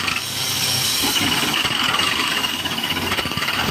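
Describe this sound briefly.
Crawler-mounted rock drilling rig running loudly, its drill hammering into a stone face over a steady high hiss.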